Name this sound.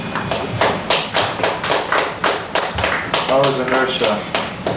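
applause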